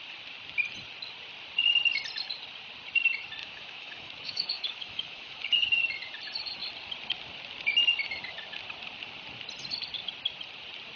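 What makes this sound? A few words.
bird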